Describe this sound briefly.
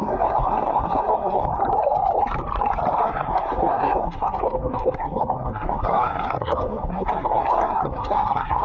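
Muffled, steady rushing and bubbling of churning surf, heard with the camera underwater.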